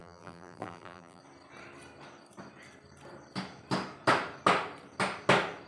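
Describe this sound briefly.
Crickets trilling steadily in the background.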